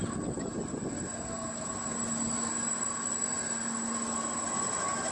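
Machinery of a spinning, tilting disc amusement ride running, a steady mechanical rumble. A low hum joins it about a second in.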